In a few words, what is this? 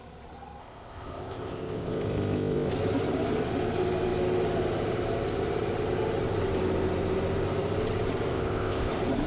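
bus engine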